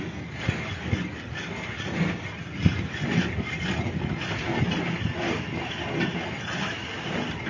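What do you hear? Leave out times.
Long-handled scrapers scraping and knocking barnacles and shellfish off a boat's hull in irregular strokes, over a steady background hum.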